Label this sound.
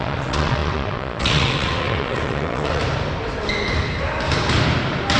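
volleyball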